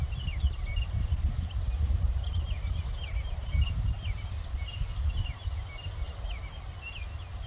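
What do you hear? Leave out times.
Wind rumbling on the microphone, with many small birds chirping.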